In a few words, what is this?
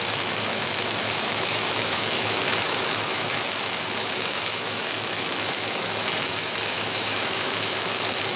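welding arc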